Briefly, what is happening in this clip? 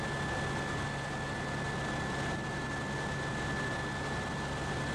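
Tour helicopter in steady cruise heard from inside the cabin: a constant drone of turbine and rotor with a steady high whine running through it.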